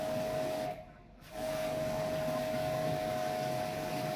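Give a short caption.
Handheld electric pressure-washer spray gun jetting water onto a split air conditioner's coils: a steady high motor whine with the hiss of the spray.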